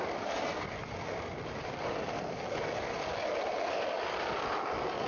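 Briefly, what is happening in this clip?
Skateboard wheels rolling over asphalt: a steady rumble.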